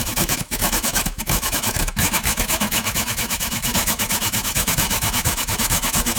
Sound effects > Objects / House appliances
Carrot being grated at three different speeds - slow, medium and fast. Recorded with Zoom H6 and SGH-6 Shotgun mic capsule.